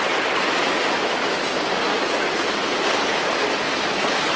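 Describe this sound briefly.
Freight cars (boxcars, tank cars and covered hoppers) rolling past at steady speed: a continuous rumble of steel wheels on the rails with the clickety-clack of wheels over rail joints.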